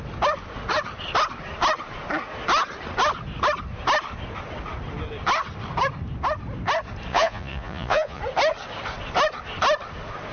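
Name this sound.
dog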